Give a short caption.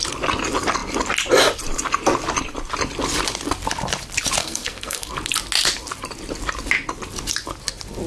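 Close-miked eating: wet chewing and mouth smacks on king crab meat and saucy rice cakes, in irregular sharp clicks, with handling noise as gloved fingers pull crab meat apart.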